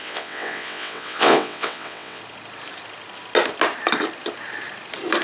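Knocks and clinks of a plastic drip coffee maker and its glass carafe being handled and set down on a table. The loudest knock comes about a second in, then a cluster of lighter clicks and knocks, and two more near the end.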